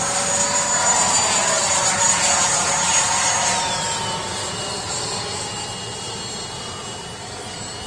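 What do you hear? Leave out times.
Freewing Avanti RC jet's 80 mm electric ducted fan whining in flight. The whine fades as the jet flies off.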